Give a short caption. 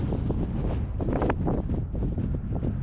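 Wind buffeting the camera's microphone, a steady loud low rumble with gusty surges.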